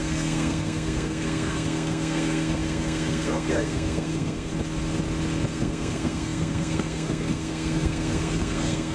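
A 2009 Mercury 60 HP four-stroke outboard motor running steadily at cruising speed, its constant hum heard from on board over the rush of wind and water past the hull.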